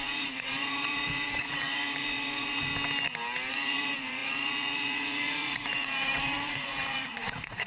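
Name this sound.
snowmobile engine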